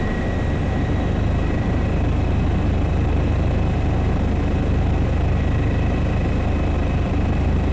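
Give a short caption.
Steady drone of an aircraft in flight heard from on board: a deep, even hum with thin, steady high whines above it, unchanging.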